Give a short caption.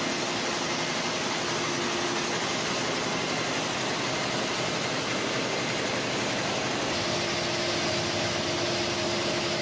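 Richpeace two-head sewing and perforation machine running at speed, perforating leather.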